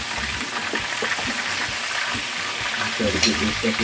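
Seared beef roast sizzling steadily in its juices in a hot roasting pan, while chopped potatoes, carrots and mixed vegetables are tipped in from a plastic bowl and scraped out with a wooden spoon, with scattered soft taps as the pieces land.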